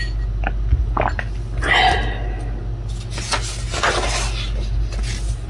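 Glossy magazine page being turned by hand, the paper rustling and sliding from about two and a half seconds in until nearly the end. Before it come a few soft clicks and a faint short mouth sound.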